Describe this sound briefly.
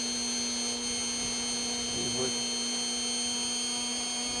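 Small electric motor running with a steady hum.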